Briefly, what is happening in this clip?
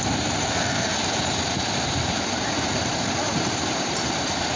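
Steady rushing of a fast white-water mountain river, with wind buffeting the microphone in an uneven low rumble.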